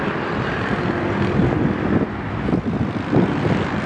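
Boeing 777's twin GE90 turbofan engines at takeoff thrust during the takeoff roll, a steady jet roar heard from behind the aircraft. Wind gusts buffet the microphone now and then.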